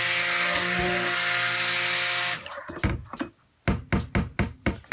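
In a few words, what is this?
stick blender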